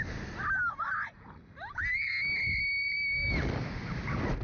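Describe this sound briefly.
Two girls screaming on a slingshot ride as it flings them upward.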